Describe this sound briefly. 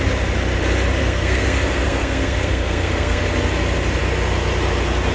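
Heavy engine running steadily at a constant speed, a deep even hum.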